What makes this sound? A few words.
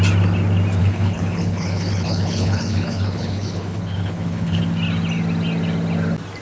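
motor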